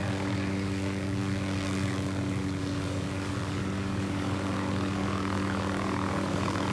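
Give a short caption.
MD 500-series light helicopter's turbine and rotor running with a steady hum, slowly growing louder as it lifts a sling load on a long line and climbs.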